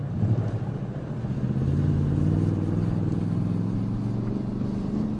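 Toyota Tundra TRD Pro pickup's 5.7-litre V8 running under acceleration, its engine note climbing slowly in pitch from about one and a half seconds in.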